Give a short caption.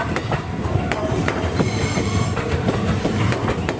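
Electric commuter train passing close by, its wheels clattering over the rail joints in a continuous run of clicks.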